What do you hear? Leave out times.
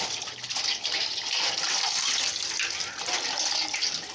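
A stream of tap water pouring over a raw whole chicken as it is rinsed by hand, splashing into a steel basin, the splashing swelling and easing as the bird is turned.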